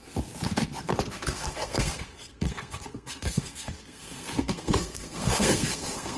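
Cardboard box being opened by hand: scattered taps and knocks as the lid tab is pulled and the cardboard flaps are handled, with a longer scraping rustle of cardboard flaps being folded back about five seconds in.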